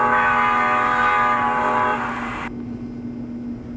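Train horn sounding one long chord that cuts off abruptly about two and a half seconds in. A steady low hum carries on beneath it.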